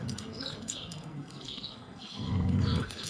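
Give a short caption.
Two huskies growling and grumbling in irregular bouts as they play tug-of-war over a plush toy: play growling, not a fight.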